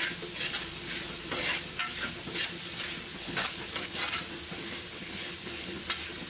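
Small onions and spices sizzling in gingelly (sesame) oil in a pan, stirred with a metal spatula that scrapes across the pan in repeated strokes.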